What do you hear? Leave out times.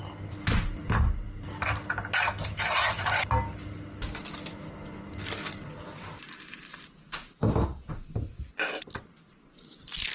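Close-up kitchen handling sounds: green pea pods snapped and split by hand.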